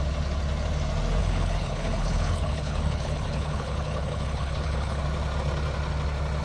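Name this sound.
truck engine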